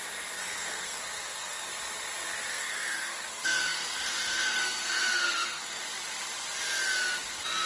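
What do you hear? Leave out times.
Corded electric drill clamped in a wooden jig as a makeshift lathe, running steadily while a wooden wheel spins in its chuck.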